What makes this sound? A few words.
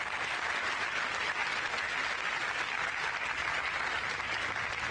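audience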